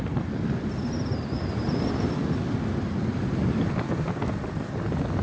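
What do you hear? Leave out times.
Wind buffeting the microphone of a camera on a moving motorcycle: a loud, steady low rush.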